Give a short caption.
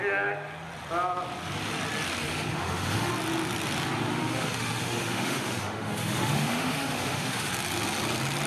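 Engines of several 1980s full-size demolition derby cars running and revving hard as the cars push and crash on the dirt floor, rising and falling in pitch, with crowd voices mixed in.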